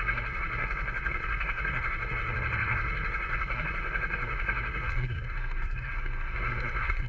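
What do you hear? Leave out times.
Go-kart engine idling steadily right next to the microphone.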